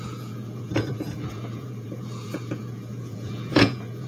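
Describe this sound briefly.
Steel parts of a slide hammer puller set clinking and knocking together as they are handled.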